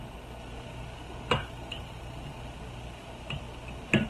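A few faint clicks of a thin metal tool being wiggled in under the glass lid and rubber seal of a sealed canning jar: one sharper click about one and a half seconds in and a fainter one near the end, over quiet room hum.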